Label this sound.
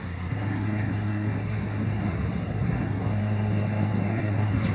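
catcher's mitt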